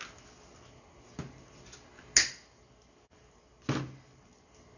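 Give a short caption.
Artificial wispy greenery stems being pulled apart and handled on a tabletop: light rustling and scattered small clicks.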